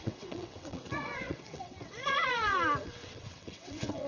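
Young children's high-pitched calls: a short one about a second in and a longer, falling one about two seconds in, over footsteps crunching on dry leaves and twigs.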